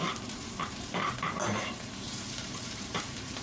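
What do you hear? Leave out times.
Chopped garlic, chillies and ginger sizzling in hot oil in a nonstick pan, with frequent irregular clicks and scrapes of a metal spoon stirring and knocking against the pan.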